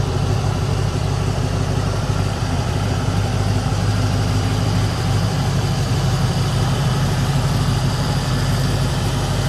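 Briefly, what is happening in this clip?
1988 Ford Mustang GT's 5.0-litre V8 idling steadily, a low even hum.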